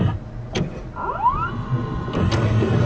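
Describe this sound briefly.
Videocassette recorder mechanism engaging play: scattered mechanical clicks.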